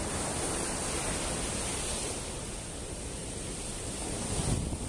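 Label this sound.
ocean waves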